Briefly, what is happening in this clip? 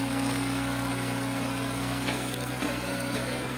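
Crawler excavator's diesel engine running steadily under hydraulic load as the bucket digs into soil and brush.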